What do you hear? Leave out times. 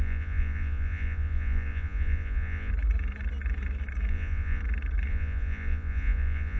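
Steady wind rumble on the microphone during a bicycle ride, with a constant hiss.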